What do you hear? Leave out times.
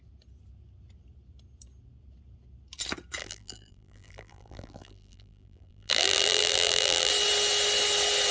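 Light metallic clicks and tool handling over a low steady hum.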